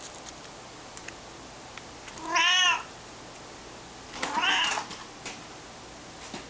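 Maine coon cat meowing twice: one loud, rising-and-falling meow about two and a half seconds in, then a shorter, quieter one about two seconds later.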